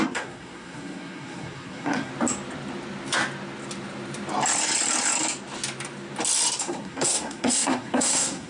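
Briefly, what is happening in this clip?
Hand ratchet clicking in short, irregular bursts as bolts are worked out of a steel tractor seat pan, with pauses between the runs of strokes.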